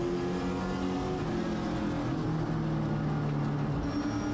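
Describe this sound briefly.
Race car engine running hard under load, its pitch climbing steadily for long stretches.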